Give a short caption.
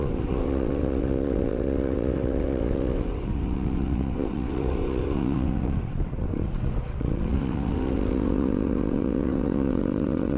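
Yamaha WR155R's 155 cc single-cylinder four-stroke engine running under way.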